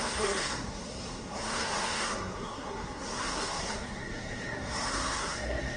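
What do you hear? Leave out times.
Odakyu 1000 series electric train, heard aboard a motor car, picking up speed: the Mitsubishi SiC-MOSFET VVVF inverter and traction motors whine with a slowly rising pitch.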